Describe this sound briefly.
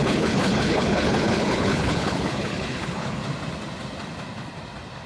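Freight train of autorack and tank cars rolling past, steel wheels clicking over the rail joints in a quick rhythm.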